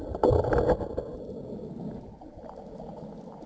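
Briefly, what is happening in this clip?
Muffled underwater sound through a camera's waterproof housing: low rumbling and water movement.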